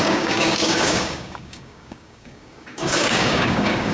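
Garage door opener running with the sectional door rolling on its tracks. It stops about one and a half seconds in and starts up again about a second and a half later.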